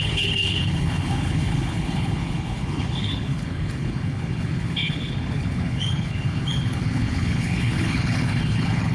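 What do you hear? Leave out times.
Street ambience of traffic running past a roadside market, with indistinct voices.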